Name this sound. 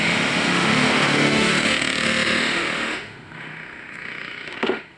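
wrench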